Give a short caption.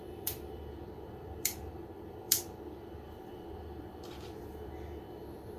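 Sharp snaps as an inverter's output wires are touched together by hand, about fourteen at irregular intervals over a steady low hum. Each is a deliberate short circuit on the output, which the inverter's short-circuit protection trips on.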